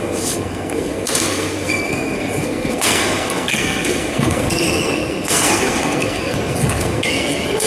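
Badminton rally: the shuttlecock is struck by racquets about every one to two seconds, a sharp crack each time, with short squeaks of shoes on the wooden court floor between hits, over a steady hum of the hall.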